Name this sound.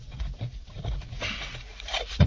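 angle grinder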